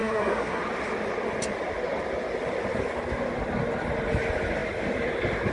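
Twin jet engines of a taxiing Airbus A321 running at low taxi power: a steady rushing noise with a droning hum underneath.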